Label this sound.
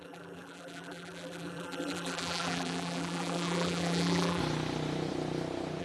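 vehicle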